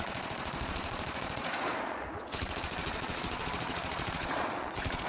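Lage MAX-41A replica pulse rifle firing full-auto: a long rapid burst, a second long burst after a short pause, and a short burst near the end, with the shots ringing out behind each burst.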